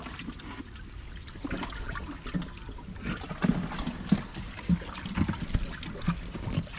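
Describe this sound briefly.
Water sloshing and trickling in plastic jerry cans as they are lifted and set down in a wooden canoe, with irregular hollow knocks of plastic against the wooden hull.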